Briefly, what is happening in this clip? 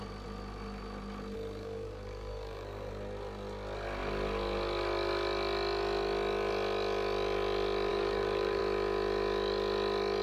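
Coffee machine switching on with a click.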